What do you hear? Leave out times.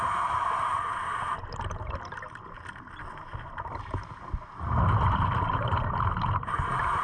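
A diver breathing through a regulator underwater.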